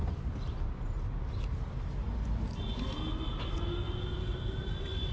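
City street traffic with a steady low rumble. About two and a half seconds in, a vehicle pulls away with a rising engine whine, and a high steady whine joins it and holds.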